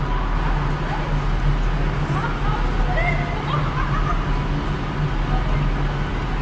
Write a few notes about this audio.
Recording from within Carlisle train station. Loudspeaker announcements, train engines and people talking. Recorded with members of Prism Arts.